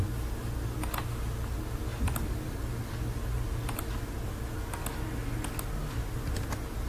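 Scattered clicks of a computer mouse, roughly one a second and irregular, over a steady low hum.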